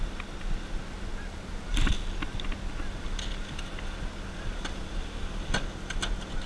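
Steady low machine hum from a bowfishing boat, with a few sharp knocks: the loudest about two seconds in, another just before six seconds.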